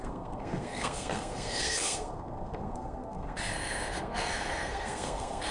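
A series of short, tense breaths and sniffs over a steady low background drone.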